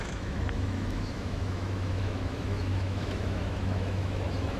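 Steady road-traffic noise mixed with wind noise, heard from a bicycle being ridden slowly through a city street junction.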